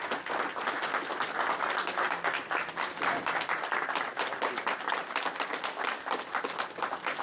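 A small group of people applauding, a steady run of many quick, distinct hand claps.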